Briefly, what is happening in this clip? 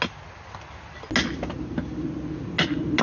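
Carving axe chopping a banksia wood spoon blank on a chopping stump.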